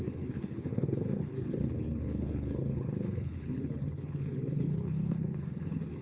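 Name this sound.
motorcycle engine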